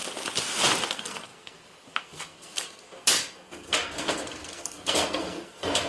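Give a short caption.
Wood pellets poured from a bag into a Traeger pellet grill's hopper.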